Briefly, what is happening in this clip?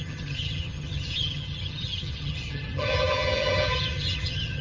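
Birds chirping in short, repeated calls over a low steady rumble of open-air ambience.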